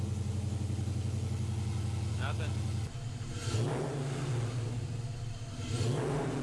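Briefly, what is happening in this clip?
Dodge Challenger R/T's 5.7-litre Gen III Hemi V8 idling just after being started on a newly fitted Holley Sniper fabricated sheet-metal intake manifold.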